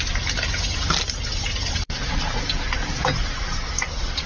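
Pot of water bubbling at the boil with a block of instant noodles in it, a steady watery hiss with scattered light clicks and crackles. The sound drops out briefly about two seconds in.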